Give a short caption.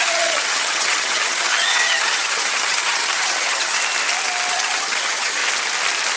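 Audience applauding steadily.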